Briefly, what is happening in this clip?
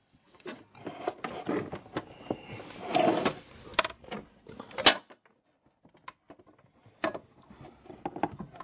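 Handling noises from a stainless-steel George Foreman contact grill: a run of sharp clicks, knocks and rubbing as its lid is worked by hand.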